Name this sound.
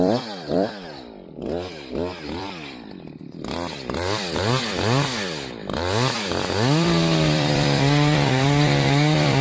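chainsaw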